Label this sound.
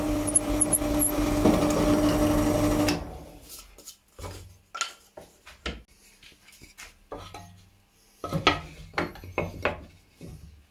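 drill press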